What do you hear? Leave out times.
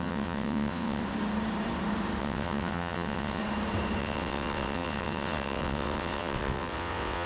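Steady city street noise with engines idling and a constant low hum.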